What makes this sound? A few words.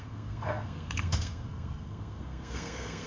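computer keyboard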